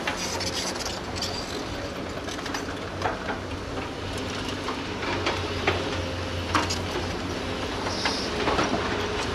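Hydraulic crawler excavators' diesel engines running steadily under working load, with a thin whine that holds from about two-thirds of the way in and scattered sharp knocks and clanks as the buckets dig and dump earth into trucks.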